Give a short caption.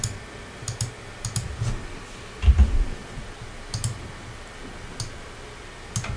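Computer mouse clicks and keyboard keystrokes, quiet and irregularly spaced.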